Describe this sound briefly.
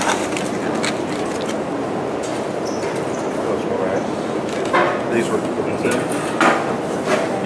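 Steady murmur of many people talking in the background, with a few light clicks and knocks scattered through it.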